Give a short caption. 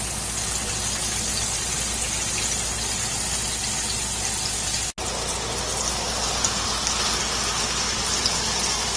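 Beef and broccoli sizzling in a hot cast-iron skillet.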